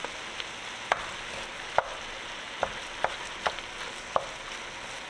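Ground turkey sizzling in an enameled cast-iron Dutch oven as a wooden spoon breaks it apart and stirs it, with irregular sharp knocks of the spoon against the pot.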